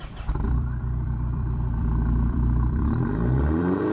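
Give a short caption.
Mitsubishi Montero Sport engine with an aftermarket exhaust, free-revved repeatedly while standing still.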